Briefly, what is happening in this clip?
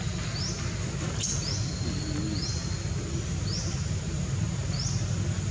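Outdoor ambience.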